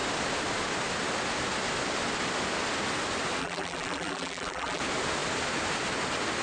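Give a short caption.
Steady rush of the Crystal River's waterfall cascading over rock, a constant hiss with no breaks.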